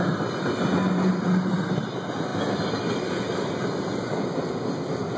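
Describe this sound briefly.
Amtrak Silver Star passenger cars rolling past on the rails. The wheel-and-rail rumble fades steadily as the train pulls away.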